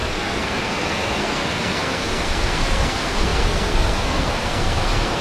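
Steady outdoor hiss of wind, with a gust buffeting the microphone as a low, uneven rumble from about halfway through to near the end.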